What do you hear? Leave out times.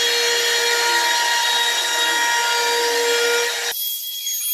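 Makita compact trim router running steadily with a high whine, its bit cutting along the curved edge of a thick walnut frame.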